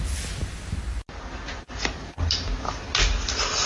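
Soft scattered mouth clicks and smacks of someone biting and chewing a soft chocolate mousse cake, a few in the second half, after a faint quiet stretch.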